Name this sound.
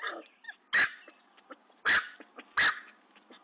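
dog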